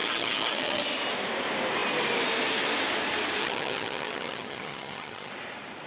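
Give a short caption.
Boeing 777-300ER's twin GE90 turbofans on landing approach, passing low overhead.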